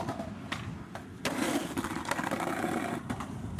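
Skateboard on a concrete ledge: a few light clacks, then about a second and a half in a sharp hit and a loud grinding scrape lasting nearly two seconds, followed by a few knocks.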